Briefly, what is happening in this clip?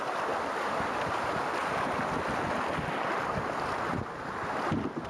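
Rushing whitewater of a rocky river rapid close around a canoe, a loud steady roar of churning water.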